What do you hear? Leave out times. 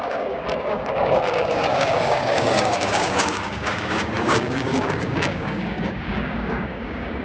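Dassault Rafale fighter jet, its twin Snecma M88 turbofans, passing low overhead under high power: a loud rushing jet noise that sweeps down and back up in tone as it goes by.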